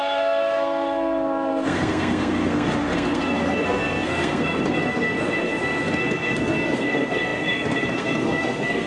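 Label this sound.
train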